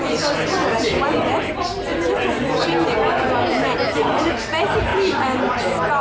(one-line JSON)
{"title": "neoscenes: media arts get-together", "date": "2011-06-08 21:15:00", "latitude": "-37.81", "longitude": "144.96", "altitude": "41", "timezone": "Australia/Melbourne"}